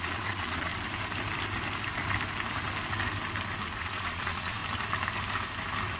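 Spaghetti boiling in a pan of water on a lit gas hob: a faint, steady low rumble and hiss.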